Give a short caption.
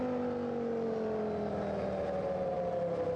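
Williams FW15C Formula One car's Renault V10 engine running hard: one smooth, unbroken note that falls slowly in pitch, with no steps for gear changes, because the continuously variable transmission changes ratio by itself.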